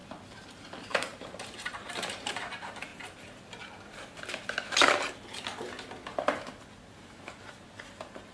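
Cardboard product packaging being opened and handled by hand: an irregular run of short scrapes, taps and knocks, the loudest about four and a half seconds in.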